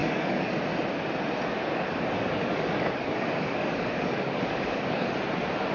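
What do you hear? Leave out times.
Steady, even background noise of a large exhibition hall, with no distinct events.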